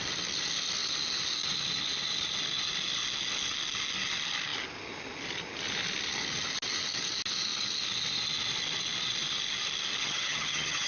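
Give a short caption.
A gouge cutting a spinning ash bowl blank on a wood lathe: a steady hissing scrape as shavings come off the wood, broken several times by short pauses as the tool is eased off the cut.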